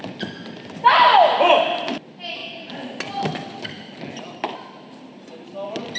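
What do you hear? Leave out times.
Badminton rallies: rackets strike the shuttlecock again and again at irregular intervals, with sharp cracks and thuds. Between the hits come short, pitched squeaks that bend up and down, typical of shoes sliding on the court mat, along with voices in the hall.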